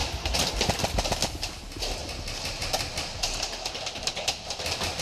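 Airsoft guns firing in rapid, irregular bursts, a dense rattle of clicks that thickens twice, with a steady low rumble underneath.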